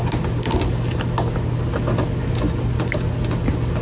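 Scattered small clicks and ticks of electrical wires being handled and twisted together into a plastic wire nut, over a steady low hum.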